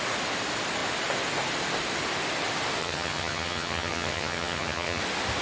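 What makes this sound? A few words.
car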